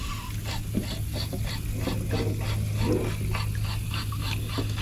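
Spinning reel being cranked steadily to retrieve a swimbait: an even run of quick ticks, about three or four a second, over a low steady hum.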